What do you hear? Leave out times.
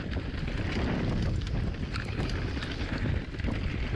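Electric mountain bike ridden fast down a dirt and stony singletrack: tyres running over the dirt and the bike rattling with many short knocks over bumps, under a heavy rumble of wind buffeting the microphone.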